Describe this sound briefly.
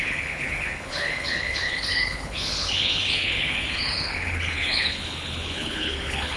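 Caged young canaries chirping and twittering continuously.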